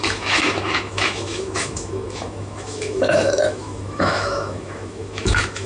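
A woman burping after drinking carbonated cumin masala soda: two loud short burps, about three and five and a half seconds in. Clicks of the plastic bottle's screw cap come first.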